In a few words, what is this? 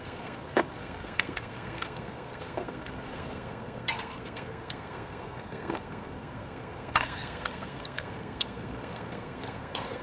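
cutlery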